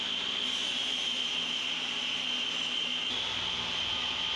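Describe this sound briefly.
Belt grinder running.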